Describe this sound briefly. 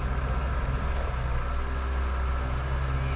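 Snowmobile engine running at a steady pitch while the machine travels along, heard up close from the handlebars.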